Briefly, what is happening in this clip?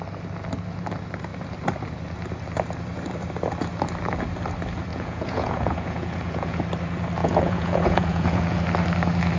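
GMC Yukon SUV driving slowly over a loose gravel and stone track: a low steady engine hum that grows louder as it approaches, with the tyres crunching and popping stones in scattered sharp crackles.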